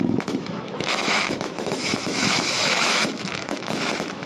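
Fireworks display: a rapid run of bangs from bursting aerial shells, with a dense crackling from about a second in to past three seconds, and a sharp bang at the very end.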